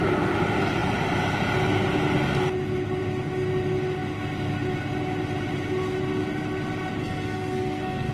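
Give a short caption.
Krone Big X 650 forage harvester running at work chopping maize, with the tractor hauling the trailer alongside: a steady mechanical drone with a low hum.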